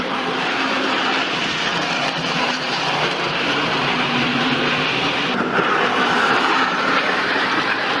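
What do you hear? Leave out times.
OO gauge model train running on the track.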